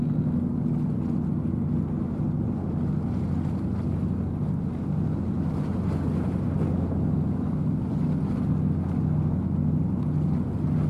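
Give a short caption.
Low, steady drone of a ship's engine, with wind on the microphone.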